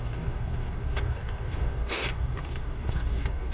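Small metal clicks and taps of a hand tool working the engine mount nuts loose in a car's engine bay, with one short rushing scrape about two seconds in, over a low steady hum.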